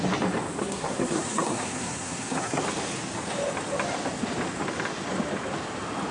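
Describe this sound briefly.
Steam-hauled train running along the line, its wheels clicking and clattering irregularly over the rails.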